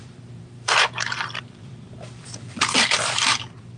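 Strands of Czech glass beads rattling and clicking against plastic tubs as they are picked up and sorted into a tray by hand: a short clatter about a second in, then a longer, louder one about three seconds in.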